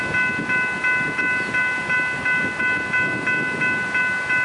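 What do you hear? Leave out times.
Railroad grade-crossing bell ringing in fast, even, repeated strikes.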